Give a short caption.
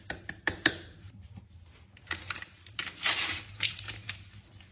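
Metal hand-operated flour sifter rattling in bursts of rapid clicking as flour and cocoa are sifted into a steel bowl. Between the bursts come scattered taps and scrapes of a spoon and the sifter against the bowl.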